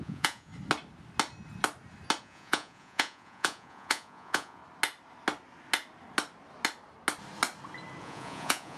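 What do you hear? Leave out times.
Sledgehammer blows on hot rebar steel on an anvil, each a sharp metallic ring.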